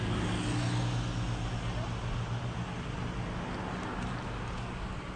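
A motor vehicle's engine running close by on the road as traffic passes, a steady low hum over road noise that slowly fades.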